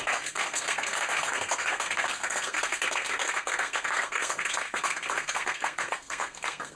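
A small audience clapping by hand, thinning out towards the end.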